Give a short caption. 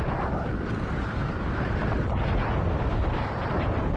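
Wind rushing over the microphone while skiing downhill, with the steady hiss and scrape of skis sliding on groomed snow; the scrape grows briefly louder a few times in the turns.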